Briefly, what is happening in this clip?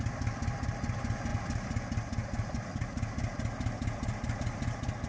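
Rumely OilPull tractor engine pulling a plow.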